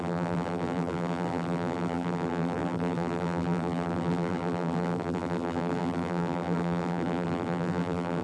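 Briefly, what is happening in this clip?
Steady road and tyre noise of a car driving through a highway tunnel, heard from inside the car's cabin.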